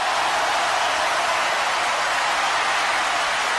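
A steady rushing hiss of noise, swelling in at the start and fading away near the end.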